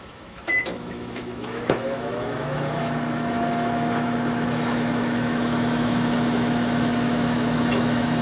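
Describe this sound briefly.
Microwave oven being switched on.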